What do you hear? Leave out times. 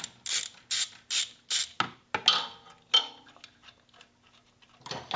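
Ratchet wrench clicking in quick runs as it undoes the 16 mm bolt holding the crankshaft pulley of a BMW R1100RT; the crank is locked so the bolt can be turned.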